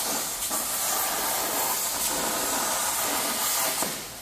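iYeah CUT55 plasma cutter firing its arc at 40 amps: a loud, steady hiss as the hand-held torch pierces 14-gauge sheet. About four seconds in the arc cuts off, leaving a quieter hiss.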